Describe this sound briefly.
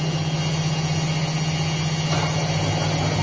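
Front-loading washing machines running with a steady motor hum.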